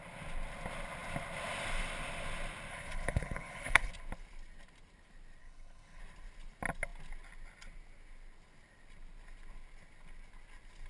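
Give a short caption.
Helmet-camera ride on a downhill mountain bike over a rough dirt trail: rushing wind on the microphone and tyre noise, with sharp knocks from the bike hitting bumps.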